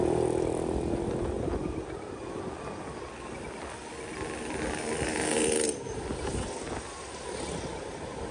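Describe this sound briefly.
Road noise from riding along on a motorcycle: wind rushing over the microphone over the engine's running.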